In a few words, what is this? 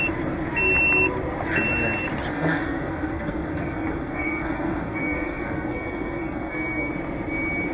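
reversing alarm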